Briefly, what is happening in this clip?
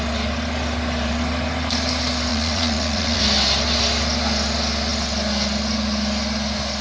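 JCB tracked excavator's diesel engine and hydraulics running steadily as the machine works and swings, with a constant low hum.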